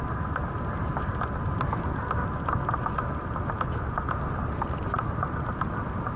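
Irregular light clicks and taps of a two-week-old Maltese puppy's claws and paws on a vinyl floor as it crawls, coming in small clusters a few per second.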